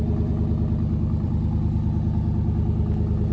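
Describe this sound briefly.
Chevrolet 5.3-litre V8 idling through a Carven Competitor exhaust just after a cold start, a steady deep rumble that gradually gets quieter as the idle settles.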